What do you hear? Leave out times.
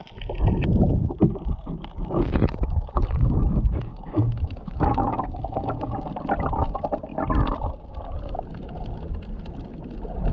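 Underwater sound on a shallow coral reef: scattered faint clicks and crackles over a faint steady hum.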